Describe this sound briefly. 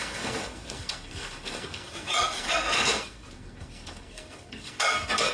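Clear glass bowls and lids clinking against each other as they are unwrapped and set down.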